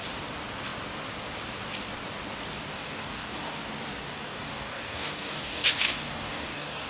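Dry leaf litter rustling and crunching under a dog's paws as it roots for a mole, with a sharper double crunch about five and a half seconds in as it pounces. A steady high insect drone runs underneath.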